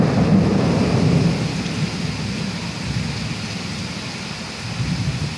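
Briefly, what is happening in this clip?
Heavy rain pouring steadily.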